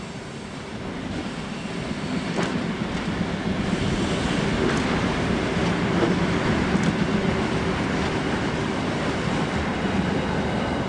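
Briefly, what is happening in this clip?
Grain train rolling past.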